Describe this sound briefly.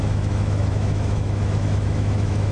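C42 microlight's engine and propeller running steadily in cruise flight with wind rush, a constant deep drone heard from inside the cockpit.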